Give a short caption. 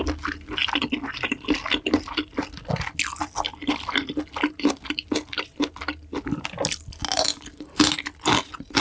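A person chewing food close to the microphone: a long run of irregular, crisp crunching bites and chews, some sharper and louder than others.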